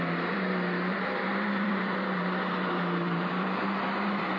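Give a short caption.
Turbocharged engine of an International 1066 pro stock pulling tractor at full throttle as it pulls the sled.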